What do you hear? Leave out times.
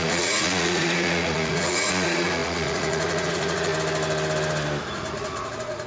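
Derbi Atlantis 50's hot two-stroke 50cc engine on its standard exhaust, blipped up and down in a run of quick revs.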